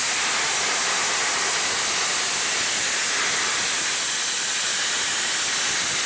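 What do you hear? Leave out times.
GWR Manor-class 4-6-0 steam locomotive 7822 Foxcote Manor letting off steam.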